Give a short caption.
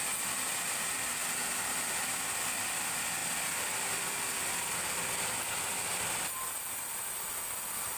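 Sawmill saw slicing boards off a mud-caked meranti log with a high, steady whine.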